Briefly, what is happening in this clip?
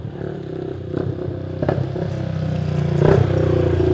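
Dirt bike with a loud racing exhaust being revved hard.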